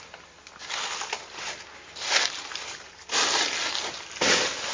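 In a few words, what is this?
footsteps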